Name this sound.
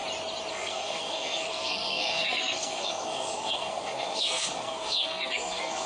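birds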